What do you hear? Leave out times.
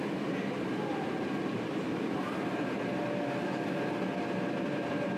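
Running noise of a Taipei Metro train heard inside the carriage while it travels between stations: a steady rumble with a thin, steady high whine.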